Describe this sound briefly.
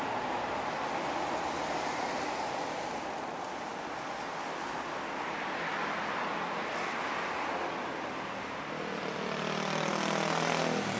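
Road traffic running along a wide city street.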